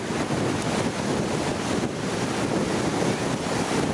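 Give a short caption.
Stormy sea surf breaking and washing in a continuous rush, with strong wind buffeting the microphone.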